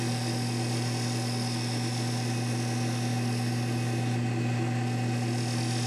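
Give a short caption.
Wood lathe motor running with a steady hum while a parting tool cuts into a spinning softwood handle blank; the higher cutting hiss comes and goes as the tool is pressed in and eased off.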